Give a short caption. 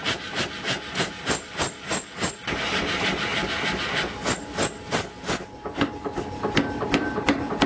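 Power hammer forging a hot billet of forge-welded scrap steel.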